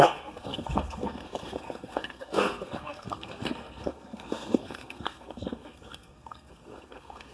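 Whelping American Bully and her newborn puppies: irregular short snuffling and rustling noises while a puppy is delivered by hand, louder about half a second and again nearly two and a half seconds in, growing quieter toward the end.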